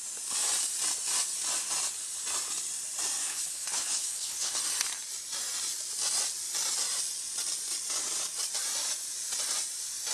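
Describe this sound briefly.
Aerosol spray can of clear lacquer hissing as a coat of finish is sprayed onto bare wood: a long, nearly continuous high hiss with brief breaks.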